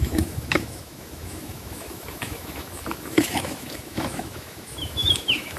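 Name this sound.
wind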